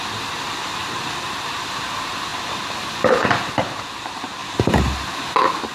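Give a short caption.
Food frying in a wok over a gas flame with a steady sizzle.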